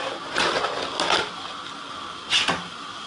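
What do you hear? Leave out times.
Cardboard phone box being handled: scattered taps and scrapes as the white card tray insert is moved and fingers brush over it.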